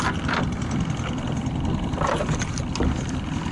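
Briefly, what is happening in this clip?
Small boat's outboard motor running at idle, a steady low hum, with scattered knocks and clicks from the fishing gear and the hull.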